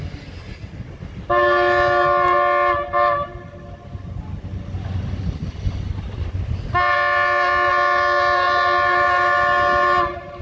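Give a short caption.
Horn of an approaching DB Class 628 diesel multiple unit sounding two long multi-tone blasts.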